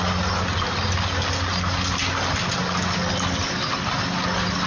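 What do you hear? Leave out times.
Mules' hooves clip-clopping on a paved road at a walk as a mule-drawn covered wagon and riders pass.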